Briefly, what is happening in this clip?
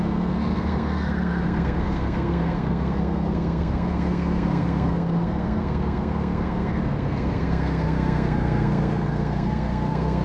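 Go-kart engine running hard on a lap, its pitch rising and falling with speed.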